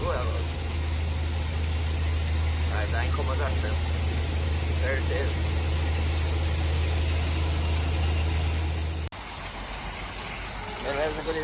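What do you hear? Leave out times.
Truck engine running, heard from inside the cab as a loud, steady low drone.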